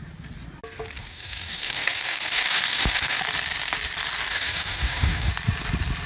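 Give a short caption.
Goat brain burger patty going into hot oil in a frying pan.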